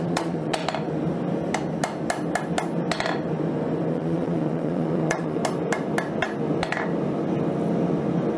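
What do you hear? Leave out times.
Hand hammer striking a glowing 5160 leaf-spring steel blade on an anvil: runs of quick blows, each with a high metallic ring, broken by pauses, over a steady background hum.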